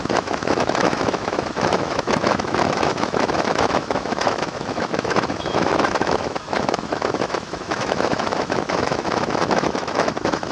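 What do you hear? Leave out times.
Wind rushing over the microphone of a camera mounted on a moving motorcycle at road speed, heard as a steady, crackling rush of noise that covers any engine sound.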